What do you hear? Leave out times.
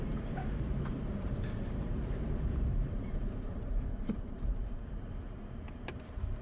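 Toyota Tacoma crawling slowly over a rocky trail: a steady low engine and drivetrain rumble heard from inside the cab.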